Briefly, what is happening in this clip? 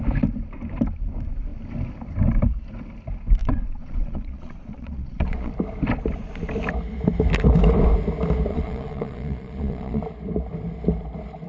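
Surf breaking and rushing around a sit-on-top kayak as it is paddled through the waves, with splashes from the paddle blades and hull; the sound swells and falls as each wave passes.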